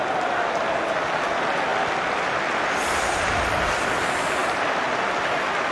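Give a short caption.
Football stadium crowd noise: a steady din of many voices from the stands.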